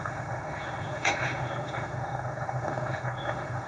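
A metal spoon clinks once against the soup pot about a second in as soup is ladled out, over a faint steady hiss from the pot on the lit gas burner.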